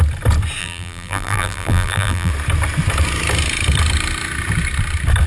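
An action camera being handled and picked up: irregular knocks and rubbing on the housing over an uneven low rumble.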